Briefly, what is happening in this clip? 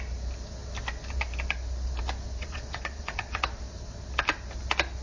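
Keys of a CNF numeric keypad with Alps white switches pressed one at a time, a series of separate sharp keystroke clicks at uneven spacing, some in close pairs.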